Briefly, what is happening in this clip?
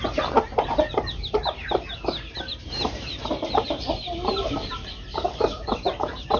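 Chickens clucking, a steady run of short clucks in quick succession, with higher, thinner calls mixed in now and then.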